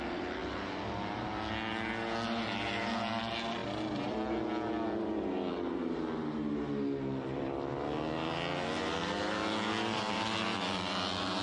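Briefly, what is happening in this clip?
Racing motorcycle engines at high revs on the track.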